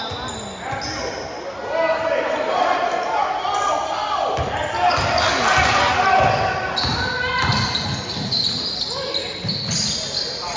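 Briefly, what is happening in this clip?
A basketball bouncing on a hardwood gym floor as it is dribbled up the court, a run of dull thuds, mixed with players and spectators calling out in the echoing gym.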